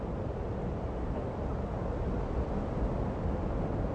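A steady low rumbling noise with no distinct tones or strokes.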